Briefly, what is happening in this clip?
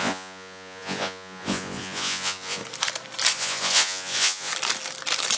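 Foil wrapper of a 2016 Panini Spectra trading-card pack crinkling and crackling irregularly as it is handled and torn open by hand.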